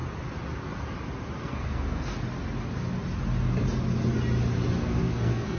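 Steady road-traffic rumble, with a passing vehicle's low engine hum growing louder from about one and a half seconds in.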